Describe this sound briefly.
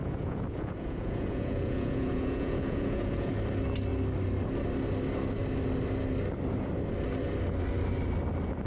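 Yamaha Ténéré 700's 689 cc parallel-twin engine running under way.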